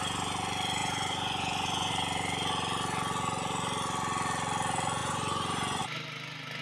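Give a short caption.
Small engines of walk-behind power weeders and tillers running steadily under load, over several clips.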